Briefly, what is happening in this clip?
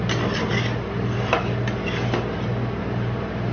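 Metal spatula scraping across the frozen steel plate of a rolled-ice-cream pan in repeated strokes, clearing off leftover frozen ice cream.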